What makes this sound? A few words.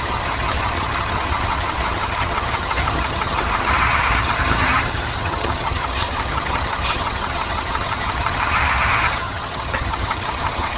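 truck engine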